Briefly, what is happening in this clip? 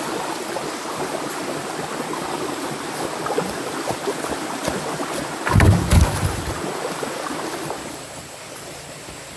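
Wooden poles thudding heavily onto the ground.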